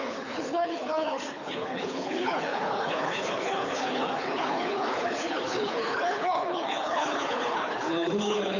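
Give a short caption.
Many people talking at once in a large hall: a steady chatter of overlapping voices with no single speaker standing out.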